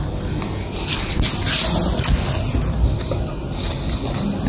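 Cardboard box being handled: light scraping and rustling, with a sharp tap about one and a half seconds in and a short louder scrape about a second after it.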